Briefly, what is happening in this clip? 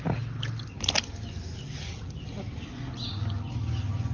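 Shallow water sloshing and splashing in a small inflatable paddling pool as wet kittens are rubbed and moved about in it, with scattered sharp splashes.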